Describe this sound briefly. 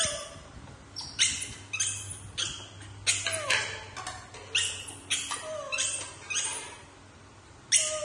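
Young macaques making a dozen or so short squeaky calls, one after another, many falling in pitch.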